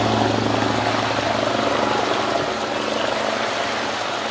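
A steady low mechanical drone that slowly fades away.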